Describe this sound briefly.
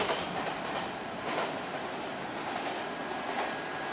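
A Hanshin commuter electric train running through the station at speed.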